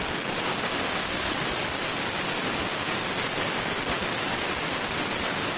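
Steady, even hiss of recording noise, with no distinct sound standing out above it.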